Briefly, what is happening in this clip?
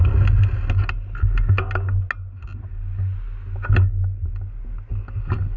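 Continuous riding noise picked up by a camera mounted low on a moving bicycle: a loud, steady droning hum and rumble.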